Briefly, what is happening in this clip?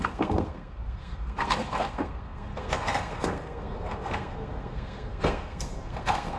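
A steady low rumble of a truck's engine and road noise.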